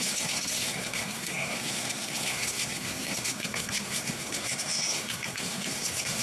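Shaving brush working lather onto a stubbled face, relathering for a second razor pass: a faint, quick, irregular crackle and scratch of bristles and lather on skin.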